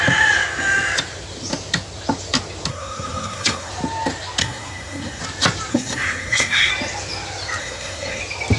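Chickens clucking in the background, several short calls, with a few sharp taps in between.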